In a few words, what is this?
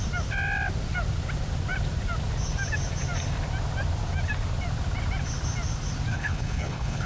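quail call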